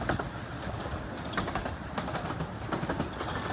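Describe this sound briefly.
Carriage of a 15-inch-gauge miniature steam railway running along the track: a steady rumble of wheels on rail with frequent irregular clicks and knocks.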